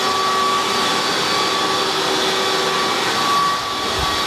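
Vacuum cleaner running steadily: an even rush of air with a steady motor whine over it.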